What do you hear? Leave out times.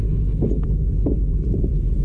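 Steady low rumble.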